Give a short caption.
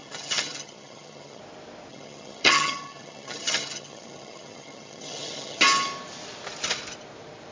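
Hammer striking metal in a steady rhythm.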